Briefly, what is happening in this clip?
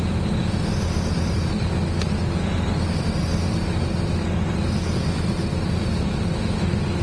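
Scheibe Motor Falke motor glider's piston engine and propeller running with a steady, loud drone, heard from inside the cockpit.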